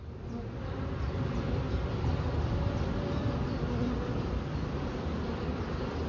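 Honeybees buzzing in a dense, steady hum as many fly and crowd at a hive entrance, fading in at the start. A single short knock near the end.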